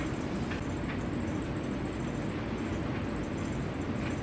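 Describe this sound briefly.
Steady rumbling hum of laundry-room washers and dryers running, with a few sharp clicks and knocks as laundry is loaded into a top-loading washer.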